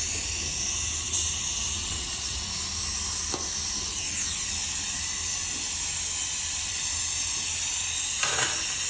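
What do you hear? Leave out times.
Gas brazing torch flame hissing steadily while it heats the copper refrigerant pipe joints of a split air conditioner. There are a couple of faint light knocks from the pipework.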